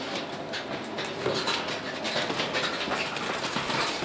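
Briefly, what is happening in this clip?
Spiked compression roller of a Bergmann Roll-Packer RPM 7700 rolling over mixed waste and cardboard in an open container, crushing it: continuous cracking, splintering and crunching full of sharp snaps.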